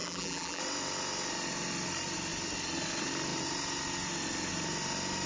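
DeWalt DCD777 20V cordless drill running steadily at its low speed setting, boring into a wood board with a dull Forstner bit that has no edge left and barely cuts.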